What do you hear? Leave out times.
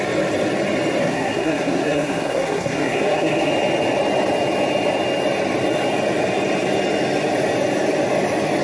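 CNC oscillating-knife cutting machine running steadily, a continuous machine noise with a faint high whine through much of it.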